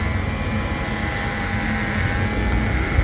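Cordless electric hair clipper buzzing steadily as it is run through short hair.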